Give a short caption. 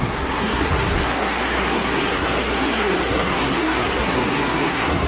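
The glacier-fed White River rushing over its bed of stones: a steady, even rush of water.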